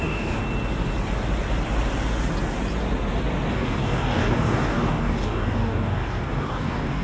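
Busy street ambience: a steady wash of road traffic with a low engine rumble.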